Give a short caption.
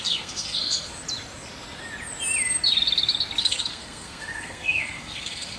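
Birds chirping and singing in repeated short runs of quick high notes, with a few trills and whistled up-and-down calls, over a faint steady hiss of outdoor ambience.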